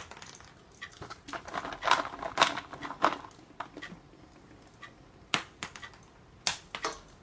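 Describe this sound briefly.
Small dog moving about on a hard tiled floor: sharp clicks and clinks.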